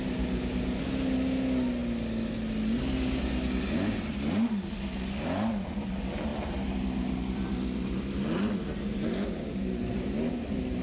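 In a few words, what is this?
racing car engine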